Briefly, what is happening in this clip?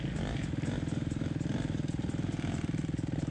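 Dirt bike engine running steadily at low revs over rough trail, with a few brief rises in pitch as the throttle is opened.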